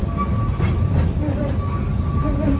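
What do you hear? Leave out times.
Oigawa Railway Ikawa Line train descending the Abt rack section behind its rack locomotive: a steady rumble of wheels on rail, with a high, steady squeal that drops out briefly a few times and scattered light clicks.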